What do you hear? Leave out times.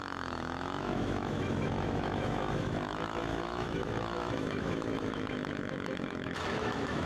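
Motorcycle engines running in a large pack, the engine note repeatedly rising and falling as the bikes accelerate and ease off.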